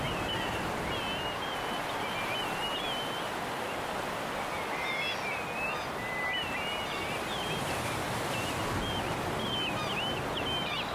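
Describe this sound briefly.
Steady rush of sea surf.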